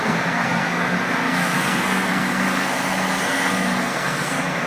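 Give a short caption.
Diesel engines of a CAT 6030 hydraulic mining excavator running steadily.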